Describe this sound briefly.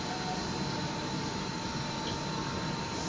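Steady machine noise with a constant whine running through it, unchanging throughout.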